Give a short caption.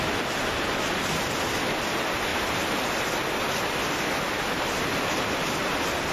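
Sea surf washing in, a steady rushing hiss with no separate wave breaks standing out.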